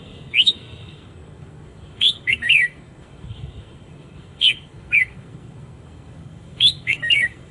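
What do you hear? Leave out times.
Red-whiskered bulbul giving flock-calling calls.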